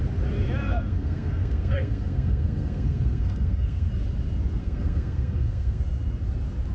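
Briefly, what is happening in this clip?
Steady low rumble of an outdoor city background.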